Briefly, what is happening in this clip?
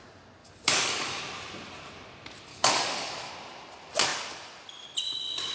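Badminton rackets striking a shuttlecock back and forth in a rally.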